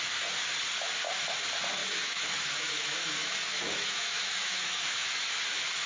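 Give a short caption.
Chicken pieces sizzling in hot oil in a kadai, stirred with a metal spatula: a steady hiss.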